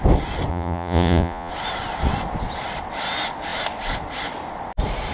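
Strong gusting wind buffeting the microphone: an irregular rumble that surges in gusts, with bursts of high hiss.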